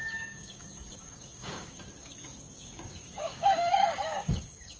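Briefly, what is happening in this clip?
Free-range chickens.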